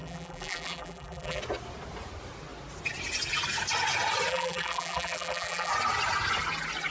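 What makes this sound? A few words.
pouring water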